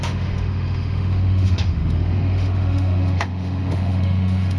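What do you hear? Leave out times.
A steady low motor hum, with several sharp knocks over it.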